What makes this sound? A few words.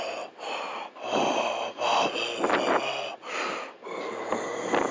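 human voice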